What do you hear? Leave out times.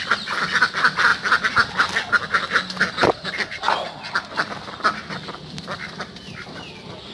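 A small flock of domestic ducks quacking in rapid, continuous chatter as they walk along, with a few sharp clicks in between.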